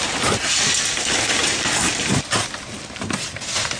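Shovels scooping dry, stony clay and throwing it against a standing wire-mesh sieve screen, heard as a run of irregular scraping, pouring strokes about every half second.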